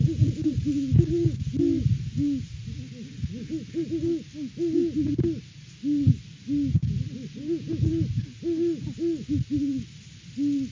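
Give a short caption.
Great horned owls hooting.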